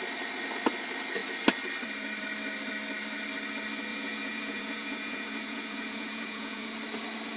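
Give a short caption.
Electric stand mixer running steadily on its lowest stir speed, the paddle mixing cake batter as water is poured in, with a few light clicks.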